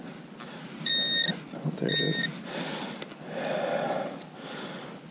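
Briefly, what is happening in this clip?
Metal detector beeping on a target.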